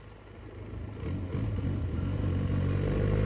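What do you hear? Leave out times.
Benelli 302S motorcycle's parallel-twin engine under way, its revs rising and falling as it pulls through the gears.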